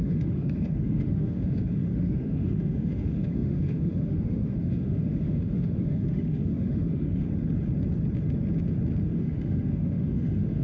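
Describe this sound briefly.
Cabin noise in a Boeing 737 on its takeoff roll: its CFM56 jet engines running at high thrust together with the rumble of the wheels on the runway, a loud, steady low rumble.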